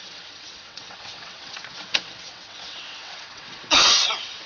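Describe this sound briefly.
Scattered clicks and knocks from a sewer inspection camera's push cable and reel as the camera is pulled back through the line, over a steady hiss.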